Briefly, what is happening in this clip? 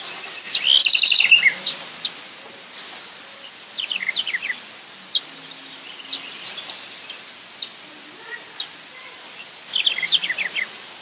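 Songbird singing outdoors.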